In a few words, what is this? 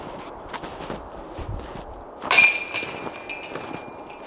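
disc golf basket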